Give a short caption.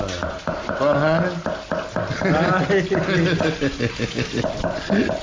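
Large cleaver chopping freshwater snail meat on a thick wooden chopping block.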